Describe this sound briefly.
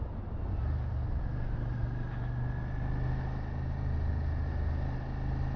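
Suzuki Gladius 645 cc V-twin motorcycle engine heard from the rider's seat under way in town.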